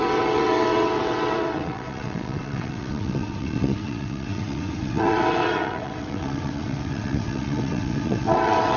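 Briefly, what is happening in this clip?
Norfolk Southern freight diesel locomotives sounding a multi-tone air horn in separate blasts while approaching a grade crossing.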